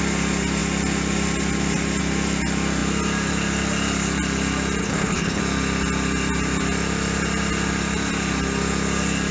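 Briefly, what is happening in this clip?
The kayak's small motor runs steadily at its fastest throttle setting, with an even, unbroken mechanical drone.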